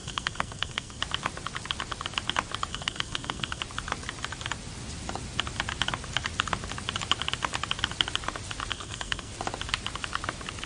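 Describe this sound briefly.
Computer keyboard typing in quick runs of keystrokes.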